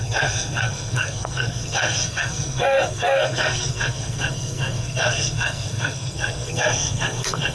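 Gn15 model train running on a small layout: soft clicking about three times a second over a low steady hum.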